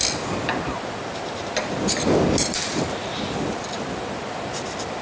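Light taps and clinks of a steel rule and marker handled against a steel plate on a steel bench top while hole positions are marked out. Sparse small clicks, with one sharp click about two and a half seconds in.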